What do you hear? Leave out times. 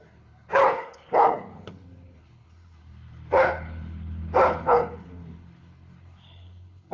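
German shepherd dog barking.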